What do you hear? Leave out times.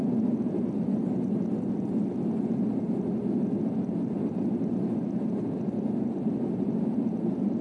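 Airliner cabin noise during descent on approach: the jet engines and the rush of air over the fuselage make a steady, deep, even rumble.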